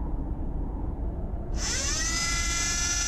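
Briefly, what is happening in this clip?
High-pitched electric motor whine of a rover's motors.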